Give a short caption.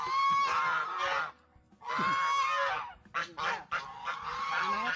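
Farmyard fowl calling loudly over and over.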